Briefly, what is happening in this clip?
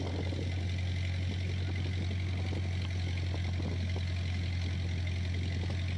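A fishing boat's engine running steadily at a constant low pitch, with no change in speed.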